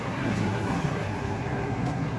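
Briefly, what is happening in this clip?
Road traffic passing on the street alongside.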